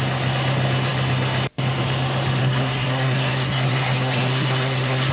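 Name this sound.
recording hum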